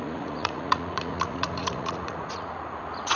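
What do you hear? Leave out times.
Drinking straw slurping the last of a milk tea with nata de coco jelly from the bottom of a paper cup: small wet clicks.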